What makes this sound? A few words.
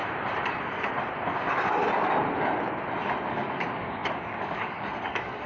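freight train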